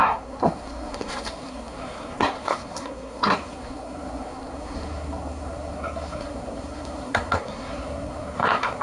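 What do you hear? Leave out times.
Scattered light clinks and knocks of a spoon and plastic jugs and bowls being handled as pink colorant is added to cold process soap batter.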